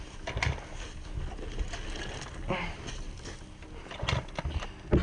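Dirt bike running over rough ground, with wind on the microphone and several hard knocks and thumps, the loudest near the end.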